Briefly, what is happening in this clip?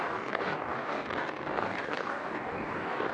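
Steady wind rush on the microphone of a camera mounted on a moving vehicle, mixed with road noise, with no breaks or distinct events.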